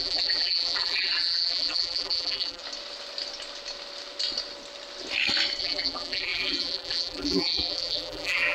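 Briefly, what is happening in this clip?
Vada batter frying in hot oil in a kadai, sizzling and crackling, swelling in two loud stretches as pieces go in, with splashing and dripping as a wet hand dips in a bowl of water.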